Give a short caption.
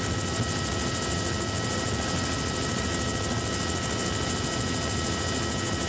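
Helicopter in steady flight heard from inside the cabin: a loud, even rotor and engine drone with a steady high whine over it.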